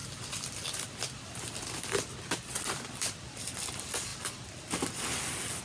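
Plastic shrink wrap being peeled off a cardboard LP box set: faint crinkling with scattered sharp crackles as the film pulls away.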